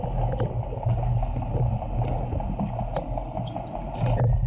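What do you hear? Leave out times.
Killer whale calls heard underwater.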